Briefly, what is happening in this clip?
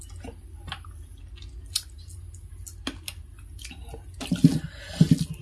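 Close-up chewing of rice and fried fish eaten by hand, with wet mouth clicks and occasional crunches of raw onion.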